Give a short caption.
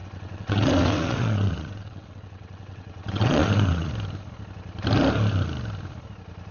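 Royal Enfield Shotgun 650's air- and oil-cooled 648 cc parallel-twin engine heard through its twin side-exit mufflers.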